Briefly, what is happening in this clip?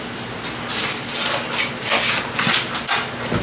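Scattered sharp clicks and taps of hands handling a sheet cake on its board as it is lifted and held up.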